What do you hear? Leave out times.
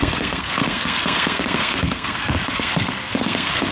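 Fireworks display: a dense, continuous run of bangs and crackling from bursting shells.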